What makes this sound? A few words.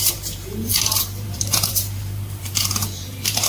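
spoon scraping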